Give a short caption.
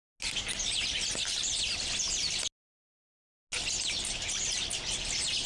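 A flock of small birds chirping densely and continuously from a tree, many calls overlapping in a high chatter.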